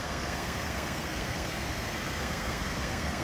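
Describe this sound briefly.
Waterfall pouring close by: a steady, unbroken rush of falling water.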